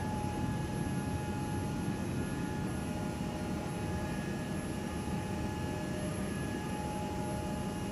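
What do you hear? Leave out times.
Steady aircraft machinery drone heard inside a cargo hold: a low rumbling hum with several thin, steady high-pitched whining tones, some of which fade out and come back.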